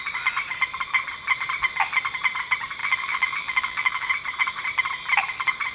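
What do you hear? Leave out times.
A dense chorus of frogs calling, many overlapping in steady pulsing trills.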